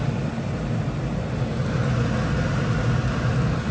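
A steady low droning hum, with a faint high whine held throughout, from machinery running in the kitchen.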